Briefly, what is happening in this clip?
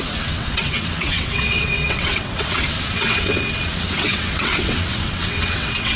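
Noodles sizzling in a hot wok while being stir-fried, with a metal spatula scraping and clacking against the wok in frequent sharp knocks over a steady frying hiss.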